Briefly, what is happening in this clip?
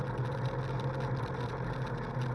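Polaris RZR side-by-side's engine running at a steady cruise, heard from on board as a constant low hum with no marked revving.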